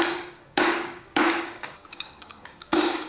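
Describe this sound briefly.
A piston and rod being knocked out of a corroded cylinder bore in a Toyota 2JZ engine block.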